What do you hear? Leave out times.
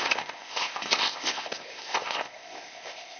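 Irregular rustles and light clicks of things being handled on a folding table.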